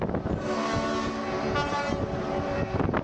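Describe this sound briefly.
Many yacht horns sounding at once in the traditional horn salute that closes the boat show.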